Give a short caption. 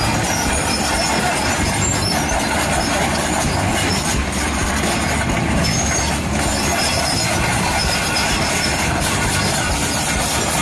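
Hyundai crawler excavator travelling on its steel tracks: the diesel engine running under the steady clanking of the track chains.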